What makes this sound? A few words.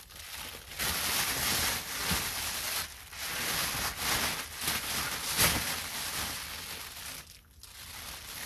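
plastic bag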